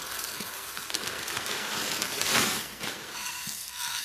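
Coarse pumice grains poured from a bag, pattering and rattling into a ceramic bonsai pot. The pour is loudest about two and a half seconds in and thins out near the end.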